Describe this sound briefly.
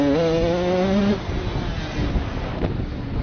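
85cc two-stroke motocross bike engine revving hard under racing throttle, its pitch climbing in three long runs with drops between as the throttle is rolled off.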